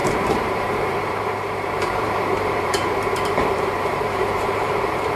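A pot of creamy orzo in broth simmering on an induction hob: a steady faint hum and hiss, with a few soft scattered pops and ticks.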